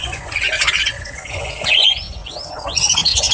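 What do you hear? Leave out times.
A flock of budgerigars chattering and chirping.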